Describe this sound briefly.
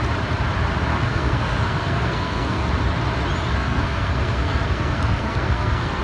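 Steady low rumble and rush of water pouring through the dam, even in level throughout, with no distinct events.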